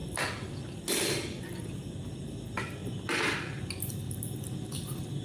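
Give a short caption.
Scattered sharp clinks of cutlery against a dinner plate, about eight of them at irregular intervals, over a low steady room hum.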